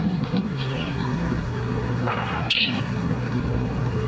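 Motorcycle engine running low and steady as the bike rolls to a stop and idles, really loud, with the idle running high.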